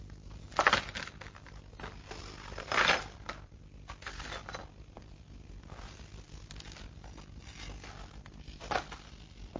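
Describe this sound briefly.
Manual blood-pressure cuff in use: a rubber hand bulb squeezed and the cuff rustling.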